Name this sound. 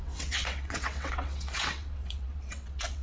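paper stickers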